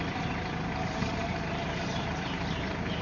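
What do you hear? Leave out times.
Steady low mechanical rumble, like an engine running nearby, with a few faint clicks.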